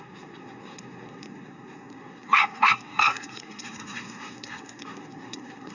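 A dog barking three times in quick succession about two and a half seconds in, over a faint steady low hum.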